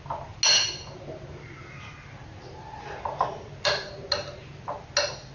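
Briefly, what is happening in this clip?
Raw chicken pieces being moved around in buttermilk in a glass bowl.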